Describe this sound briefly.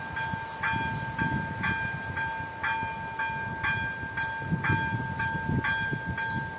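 Czech level-crossing warning bell ringing: a steady two-tone ring with evenly repeated strikes while the crossing's red lights flash for an approaching train.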